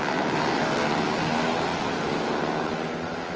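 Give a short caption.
Moto3 race bikes' 250 cc single-cylinder four-stroke engines at high revs going past as a group, several engine notes overlapping.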